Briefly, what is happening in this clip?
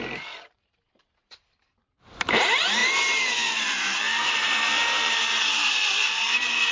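Cordless Milwaukee Sawzall reciprocating saw with an axe blade cutting through a wooden 4x4 post, its motor running with a steady whine.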